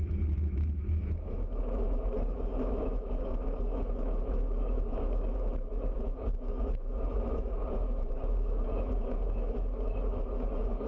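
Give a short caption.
Wind rushing and buffeting over the microphone of a bike-mounted action camera while a road bike rides at speed.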